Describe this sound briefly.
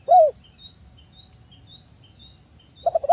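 Spotted dove cooing.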